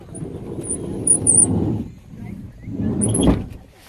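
Car power window motor running as the side glass moves, in two runs with a faint high whine; the second run ends in a knock as the glass stops.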